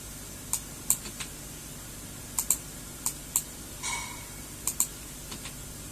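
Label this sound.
computer keyboard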